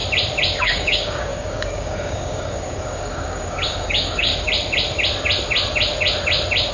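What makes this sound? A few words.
koel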